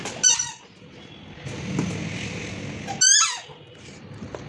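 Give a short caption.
Squeaky dog toy squeaking as a Labrador retriever chews it.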